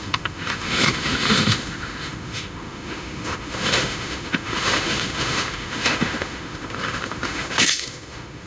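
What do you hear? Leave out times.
Metal garden trowel scraping and clinking against a pot cut from a steel gas bottle as soil is scooped into it: irregular scrapes and clinks.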